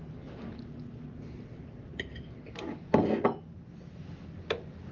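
Crockery and cutlery clinking and knocking, a few sharp clicks with a louder clatter about three seconds in, over a steady low hum.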